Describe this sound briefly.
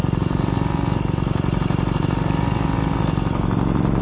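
Dirt bike engine running steadily at low speed, heard close up from the rider's seat.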